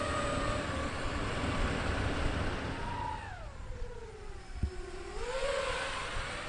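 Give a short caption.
DJI FPV drone fitted with prop adapters and Ethix P4 propellers, hovering.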